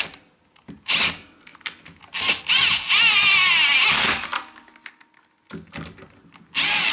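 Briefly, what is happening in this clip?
Power drill with a socket extension spinning down the mounting bolts of a lawnmower ignition coil.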